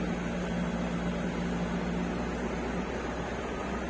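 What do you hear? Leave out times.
Inside a moving truck's cab: the engine runs steadily under an even hum of road and cab noise.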